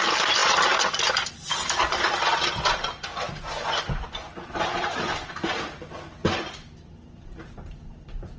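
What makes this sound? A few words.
ice cubes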